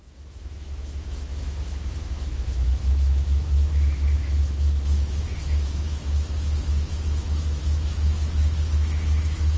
大王村, Taimali Township - Train traveling through
Train traveling through
Zoom H2n MS +XY
Taitung County, Taiwan, 5 September, 09:44